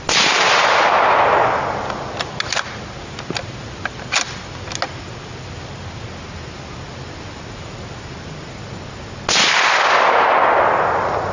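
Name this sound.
suppressed rifle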